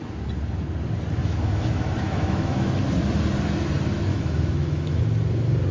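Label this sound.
vehicle engine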